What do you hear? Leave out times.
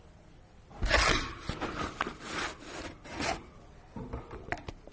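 Rosy-faced lovebirds climbing and nibbling on a hanging toy of wooden beads: steady rubbing and scraping with scattered clicks.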